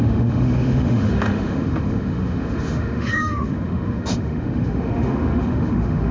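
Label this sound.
cat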